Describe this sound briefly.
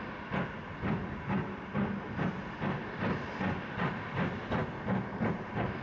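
Steam tank locomotive pulling a train of coaches away.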